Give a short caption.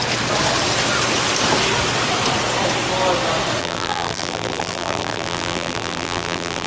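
Water running steadily along a gem-mining sluice flume, with faint voices in the background.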